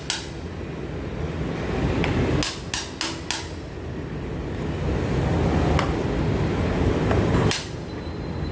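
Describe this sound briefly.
A metal hammer knocks the handle of a small homemade chisel, made from an old drill bit, as it cuts a notch out of PVC pipe. The sharp knocks come in quick clusters of a few blows.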